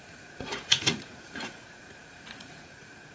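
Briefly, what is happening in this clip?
Small diecast toy trucks being handled and set down on a wooden tabletop.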